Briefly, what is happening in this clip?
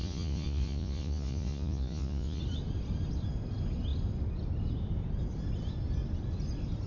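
Small birds chirping and twittering in many short, scattered calls over a steady low rumble.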